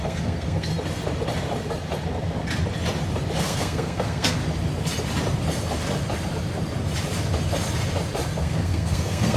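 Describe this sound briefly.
Diesel-hauled freight train.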